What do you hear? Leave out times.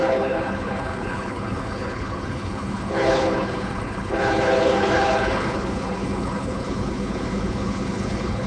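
Diesel freight locomotive air horn sounding several blasts with several tones at once.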